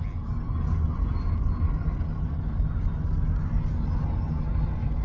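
Steady low rumble of a car on the move: road and engine noise heard from inside the cabin.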